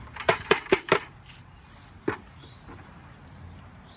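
Hollow knocks of a plastic bucket as straw is tipped out of it into a plastic milk crate: four quick knocks about half a second to a second in, then one more about two seconds in.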